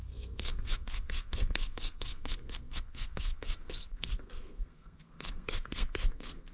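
Hands working through a plug of soil, crumbling and rubbing the dirt in quick scratchy strokes, with two short lulls.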